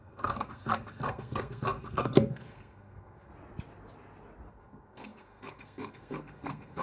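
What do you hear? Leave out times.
Cloth being handled and rubbed against a wooden cutting counter.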